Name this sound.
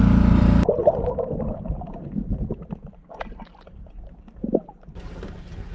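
outboard motor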